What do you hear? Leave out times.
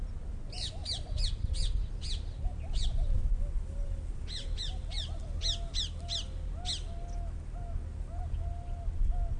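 Birds calling.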